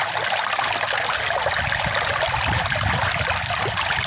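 Shallow stream running over rocks: a steady rush of water with constant small splashes and gurgles.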